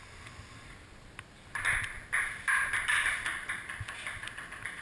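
Ping pong rally: the celluloid ball clicking sharply off the paddles and the table, a quick series of hits starting a little under two seconds in, with some ringing after each hit.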